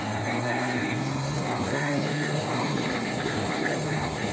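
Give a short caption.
Diesel engines of two tractors, a Sonalika DI 745 III and a New Holland 5620, labouring under full load as they pull against each other in a tug-of-war: a steady, loud engine drone.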